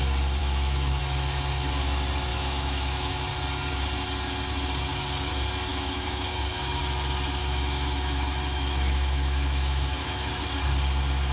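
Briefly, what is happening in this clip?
Home-built CNC milling machine cutting aluminium with an end mill: the spindle and cut run steadily.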